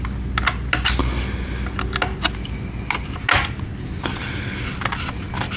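Scattered small clicks and taps of a laptop RAM module and its retaining clips being handled while it is taken out of its slot, the loudest click about three seconds in.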